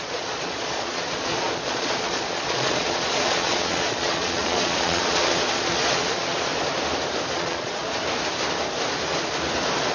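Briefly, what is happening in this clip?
A steady, even hiss of background noise, with no distinct sound standing out.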